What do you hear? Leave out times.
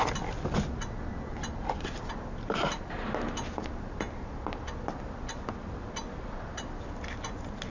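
Paper gift bag and tissue paper being handled.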